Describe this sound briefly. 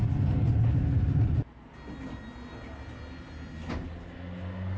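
Tram running on its track, heard from inside: a loud, steady low rumble.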